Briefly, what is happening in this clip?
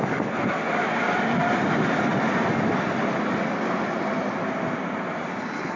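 Russian military trucks driving past at close range, with a steady engine and tyre rumble.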